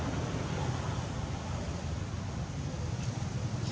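Steady low rumbling outdoor background noise with no distinct events, and a couple of faint clicks about three seconds in.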